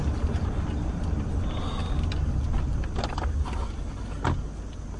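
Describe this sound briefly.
Steady low road and engine rumble of a car driving, heard from inside the cabin.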